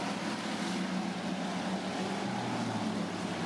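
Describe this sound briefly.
Several dirt-track stock cars racing around a clay oval, their engines a loud, steady drone with the pitch of passing cars rising and falling now and then.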